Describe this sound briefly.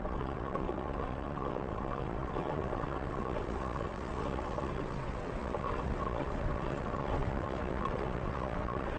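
Steady rush of wind and road noise on a body camera worn by a cyclist riding a Citi Bike through city streets.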